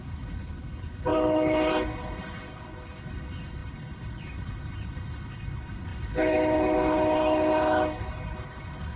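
Freight train locomotive's multi-note air horn sounding twice, a short blast then a longer one, over the steady low rumble of the freight cars rolling away.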